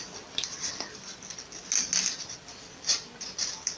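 Folded paper of an origami flower crinkling and rustling faintly as fingers curl and press its petals, in a string of short irregular crackles, the sharpest about two seconds in.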